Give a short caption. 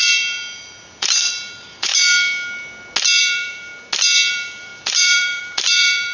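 CO2 gas-blowback airsoft Desert Eagle pistol firing a long string of shots, each a sharp crack with a brief metallic ring.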